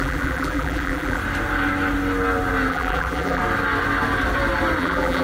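NASCAR Cup Series stock cars' V8 engines running at racing speed, heard faintly from a television broadcast through the TV's speaker. The engine note sags in pitch through the middle and then holds steady.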